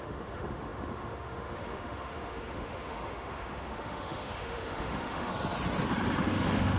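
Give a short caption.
Road traffic heard from a moving vehicle: steady road noise.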